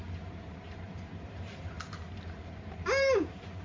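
A short high-pitched vocal exclamation about three seconds in, its pitch rising, holding, then falling, after a quiet stretch with only a faint steady hum.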